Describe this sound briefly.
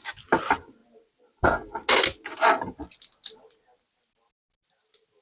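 Kitchen handling sounds.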